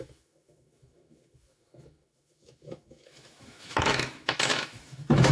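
Metal engine parts and tools clattering on a workbench while a scooter engine is taken apart. A few faint ticks come first, then loud clanks about four seconds in, with the heaviest rattle near the end.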